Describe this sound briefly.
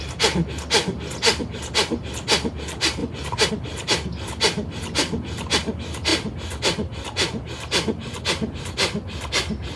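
Bhastrika/kapalabhati pranayama.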